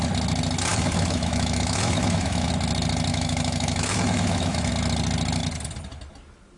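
2009 Harley-Davidson Dyna's 103-cubic-inch V-twin running with a few sharp pops over it, then switched off about five and a half seconds in and dying away. A single small click follows.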